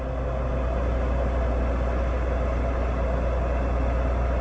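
Engine on a spray foam insulation rig truck running steadily, an even low drone that does not change.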